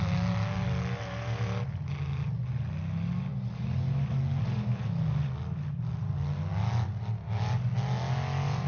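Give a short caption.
Several demolition derby cars' engines running hard at once, revving up and down as the cars accelerate and reverse on the dirt, with a few sudden knocks.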